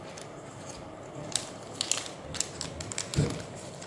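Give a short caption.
Scissors snipping and handling a foil medicine packet, with irregular sharp clicks and crinkles of the packaging.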